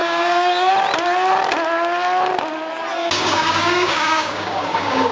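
Citroën C2 rally car's engine revving hard, its pitch climbing and breaking off with several quick gear changes. In the second half the sound turns rougher, with tyre noise as the car slides off the road.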